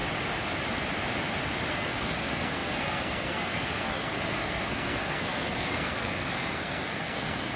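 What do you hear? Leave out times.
Bow River white-water rapids rushing, a steady, unbroken noise of fast water.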